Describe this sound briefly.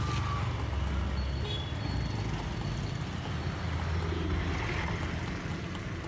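Street background noise: a steady low rumble of road traffic, with a few faint clicks and knocks.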